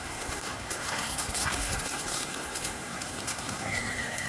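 Shiba Inu dogs' claws clicking and scuffing on concrete as they walk about, in scattered light ticks with one louder scrape about one and a half seconds in. Near the end a single long steady whistled note starts and carries on.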